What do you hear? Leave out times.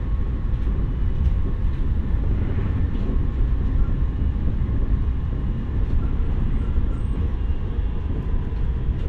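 JR East E501 series electric train, motor car MoHa E501-2, running along the line: a steady low rumble of wheels on rail, heard inside the car, with faint steady whines above it.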